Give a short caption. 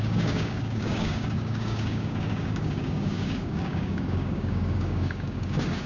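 Interior sound of a Scania MaxCi low-floor city bus on the move: a steady engine drone with road noise and brief rattles.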